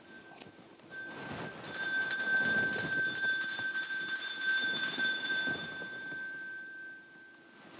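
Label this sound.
bell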